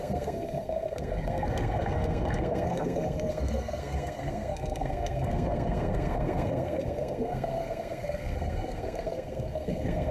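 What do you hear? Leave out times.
A scuba diver breathing through a regulator underwater, heard dull through the camera housing: bubbles gurgle out on each exhale.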